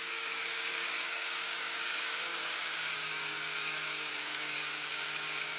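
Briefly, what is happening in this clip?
Angle grinder with a sanding disc abrading old varnish off sheet steel.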